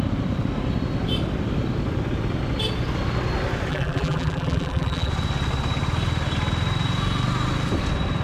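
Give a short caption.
Yamaha R15 motorcycle's single-cylinder engine running as the bike rolls slowly through street traffic.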